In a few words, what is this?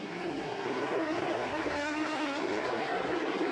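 motorcycle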